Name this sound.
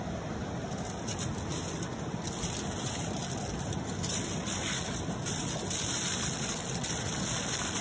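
aluminium foil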